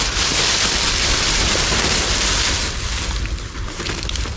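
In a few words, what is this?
cabbage leaves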